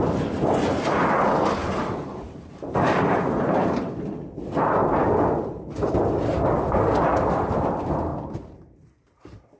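A large galvanized steel sheet being handled and stood against a log wall, flexing and rumbling in several loud swells, each starting suddenly and dying away over a second or two.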